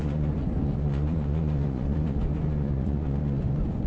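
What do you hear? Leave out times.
Cabin noise of an Airbus A320 landing: steady engine and airflow noise on final approach.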